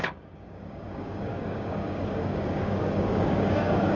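Steady machine and room noise with a low hum. A short, sharp hiss-like burst comes right at the start, then the noise drops away abruptly and slowly swells back up over a couple of seconds.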